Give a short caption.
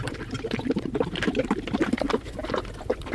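A plastic juice bottle of thick homemade acrylic pouring medium being shaken by hand, the liquid sloshing and splashing inside in quick irregular strokes.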